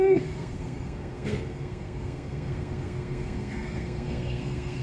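A Siamese cat meowing once, the call rising in pitch and ending just after the start. A steady low mechanical hum follows, like a vehicle engine, with one faint click about one and a half seconds in.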